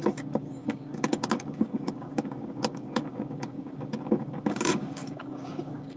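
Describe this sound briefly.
Hands working on a plastic telescope-kit tube and its small screws and parts: scattered clicks, taps and light rattles, over a faint steady hum.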